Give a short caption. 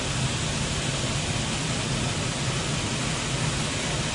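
Milk and butter-flour roux sizzling steadily in a hot frying pan, an even hiss with a low steady hum underneath.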